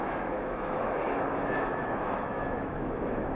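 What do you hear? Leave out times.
Twin jet engines of a Boeing 767 airliner at takeoff thrust through the takeoff roll, lift-off and climb: a loud, steady rushing noise.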